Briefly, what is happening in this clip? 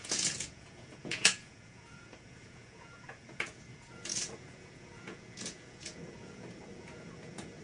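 Plastic interlocking building-block panels clicking and knocking as they are snapped together and set down on a wooden table. The clicks are scattered.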